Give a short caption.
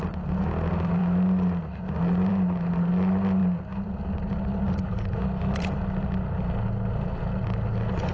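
ATV (quad bike) engine running hard along a muddy trail.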